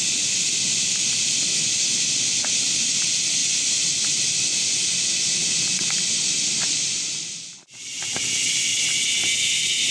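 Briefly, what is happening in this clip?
Steady, shrill drone of an insect chorus in the woods, crickets and similar insects calling without a break.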